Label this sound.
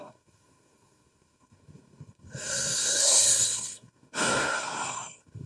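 breathing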